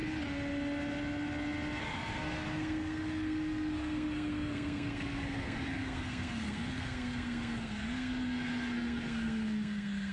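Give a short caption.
BMW sport motorcycle's engine at speed on a race track, with a rush of wind noise.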